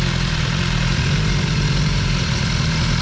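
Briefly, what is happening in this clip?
A vehicle's engine under way.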